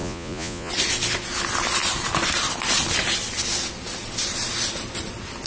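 Soft rustling of hands and a pen moving over a notebook page, with a few light clicks.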